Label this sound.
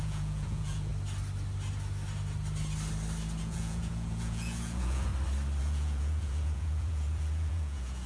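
vehicle engine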